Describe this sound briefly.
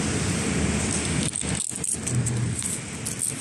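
Steel machine stand rolling on its casters across a concrete floor.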